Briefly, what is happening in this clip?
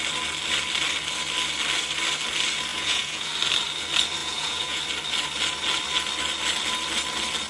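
DeWalt die grinder spinning a flame-shaped carbide burr against the cast-iron port of a Vortec cylinder head, porting the short side radius.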